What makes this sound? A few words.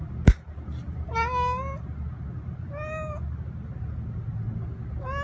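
cat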